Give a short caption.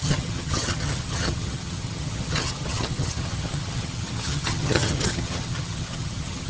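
Silicone pastry brush dabbing oil over rolled filo pastry in a metal baking tray: faint crinkling of the dry pastry sheets and light taps of the brush.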